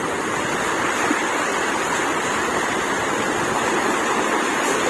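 Steady wash of small surf waves running up and draining off a sandy beach.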